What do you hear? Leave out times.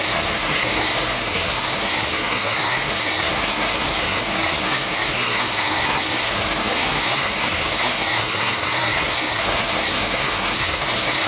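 Muddy floodwater rushing down a street.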